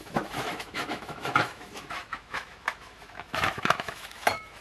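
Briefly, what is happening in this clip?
Blister-packed die-cast toy cars on their cardboard cards being taken out of the case and handled: irregular plastic clicks, taps and rustles as the packs knock and rub together.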